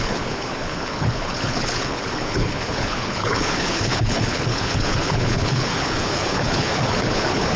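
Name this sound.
river rapids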